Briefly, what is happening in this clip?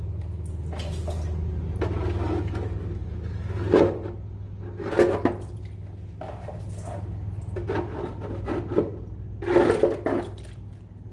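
Wet scrubbing and water sloshing on the oily floor of a boat's engine bay, a scouring pad worked in a dozen or so irregular strokes.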